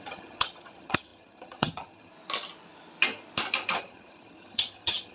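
About a dozen sharp, irregularly spaced clicks and knocks at a stove being switched on to heat a pan, some with a brief metallic ring.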